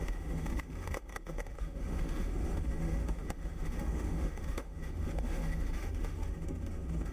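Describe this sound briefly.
Loud, constant low rumble of wind buffeting the microphone and the wheels of a dog-pulled dryland scooter rolling over a rough dirt track.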